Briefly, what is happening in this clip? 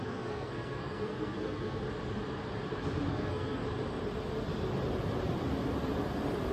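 Passenger train pulling into a covered station platform.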